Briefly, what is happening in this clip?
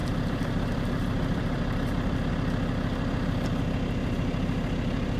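A steady, even mechanical drone.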